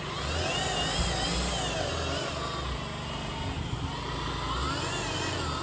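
Dual-action polisher running while buffing polish on a car's painted hood. Its motor whine wavers up and down in pitch throughout.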